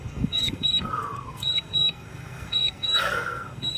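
DJI drone controller warning beeps, in high-pitched pairs repeating about once a second, sounding while the drone auto-lands under remote-controller signal interference. Low steady hum underneath, with a brief rushing noise about three seconds in.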